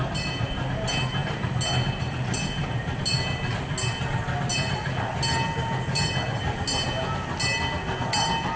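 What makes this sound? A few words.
machine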